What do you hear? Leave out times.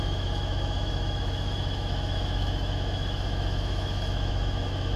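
Car running on the road: a steady low engine drone with rapid pulsing, road noise, and a thin steady high tone above it.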